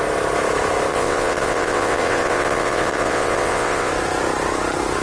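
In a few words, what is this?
tractor engine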